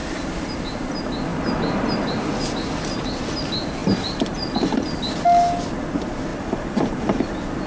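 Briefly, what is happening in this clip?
A dozen or so sharp clicks and knocks at irregular intervals over a steady low hum.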